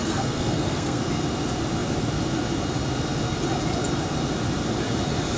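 Steady in-flight cabin noise of a Boeing 747-400, heard from inside the cabin: the jet engines and the rush of air along the fuselage make an even, unbroken din, strongest in the low end.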